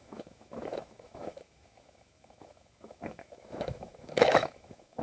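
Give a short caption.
Mountain bike rolling down a rocky trail: tyres crunching over loose stones, with irregular knocks as the bike jolts over rocks.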